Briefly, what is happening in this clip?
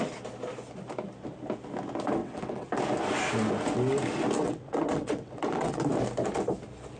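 Stiff clear plastic packaging being pulled and handled inside a cardboard box: irregular crinkling, rustling and clicking of the plastic inserts around the boxed statues.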